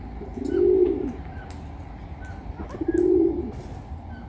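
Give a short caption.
A dove cooing.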